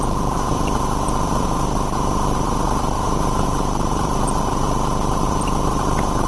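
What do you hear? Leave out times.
A motor running steadily at an even drone that never changes, with constant thin electrical whine tones above it.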